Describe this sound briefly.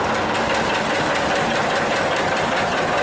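A John Deere two-cylinder tractor drives close past, its engine running with an even, rhythmic beat of exhaust pulses.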